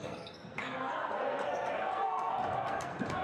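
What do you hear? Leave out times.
A basketball being dribbled on a hardwood gym floor during play, with players and spectators shouting and talking throughout, all echoing in the gym.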